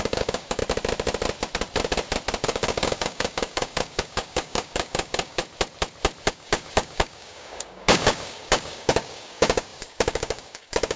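Rapid gunfire from several AR-style rifles firing at once, a near-continuous string of sharp, loud shots at several a second. The firing pauses briefly about seven and a half seconds in, then resumes with more shots.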